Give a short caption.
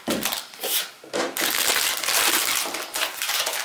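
Clear plastic packaging crinkling as it is handled.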